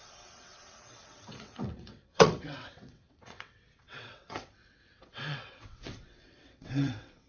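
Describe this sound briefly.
Heavy scrap metal being shifted: repeated clunks and knocks.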